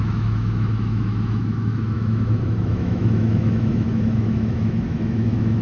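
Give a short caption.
Single-engine light aircraft's engine and propeller running steadily, heard from inside the cockpit as a continuous low drone.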